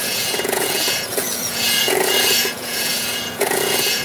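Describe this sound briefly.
Pneumatic soft robot arm being actuated.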